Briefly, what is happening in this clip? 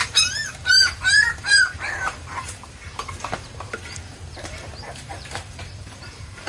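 Baby macaque giving short high-pitched squeaky calls.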